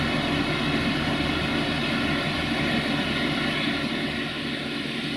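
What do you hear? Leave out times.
Steady drone of a railway engine with an uneven low throbbing underneath.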